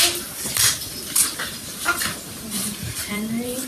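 Two sharp taps or knocks, one right at the start and one under a second later, then a quiet room with faint voices.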